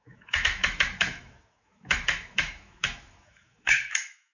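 Handheld embossing label maker (letter pliers) clicking and ratcheting as letters are dialled and pressed into the tape. The clicks come in short bursts of three or four quick ones, with one sharper, louder click near the end.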